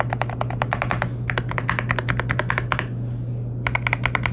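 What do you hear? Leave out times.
Feker IK75 V3 gasket-mount mechanical keyboard being typed on: lubed Akko Jelly Black linear switches in a polycarbonate plate.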